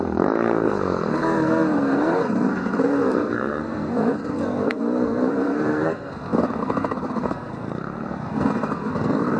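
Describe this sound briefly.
Yamaha YZ 250 dirt bike engine on the move, its pitch rising and falling constantly as the throttle is worked on and off, with a couple of sharp knocks.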